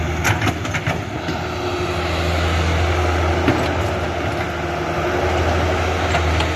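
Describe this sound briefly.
Steady low diesel engine drone of heavy construction machinery.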